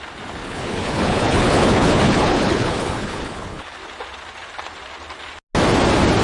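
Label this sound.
floodwater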